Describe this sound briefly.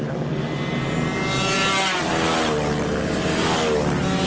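Several racing minibike engines running hard as the bikes pass one after another, each note climbing and falling in pitch as they rev out of the corner and shift, the passes overlapping.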